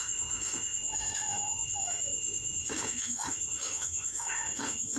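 Insects chirring: a high, thin, steady trill in a fast, even pulse, with a few faint clicks.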